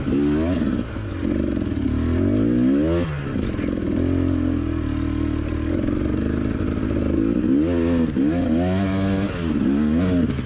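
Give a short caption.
KTM dirt bike engine under hard throttle on a steep trail climb, its pitch climbing and dropping again and again as the rider works the throttle, with some rattling from the bike.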